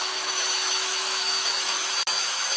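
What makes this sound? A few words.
drill press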